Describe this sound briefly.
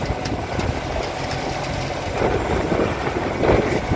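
Concrete mixer truck's diesel engine running steadily, with a few louder noisy swells.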